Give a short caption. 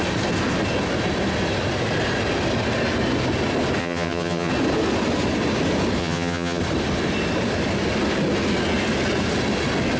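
Loaded coal cars of a freight train rolling steadily through a grade crossing, their wheels clattering over the rails.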